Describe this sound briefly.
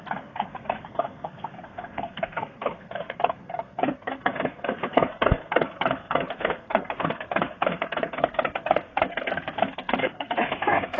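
Motorcycle engine idling with a rapid, uneven pulsing that stays steady throughout.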